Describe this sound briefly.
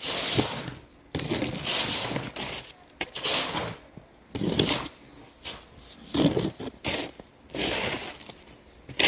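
Snow shovels scraping and pushing through fresh snow over the road surface in repeated, irregular strokes, with a few sharp knocks of a blade.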